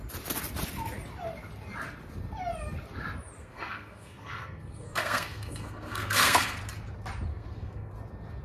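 A dog whimpering in short falling whines, with a few louder noisy rasps about five and six seconds in.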